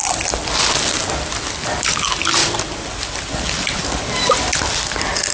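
A person biting into and chewing fresh strawberries, with short mouth clicks and smacks scattered irregularly throughout.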